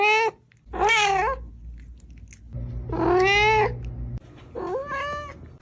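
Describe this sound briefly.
Domestic cats meowing.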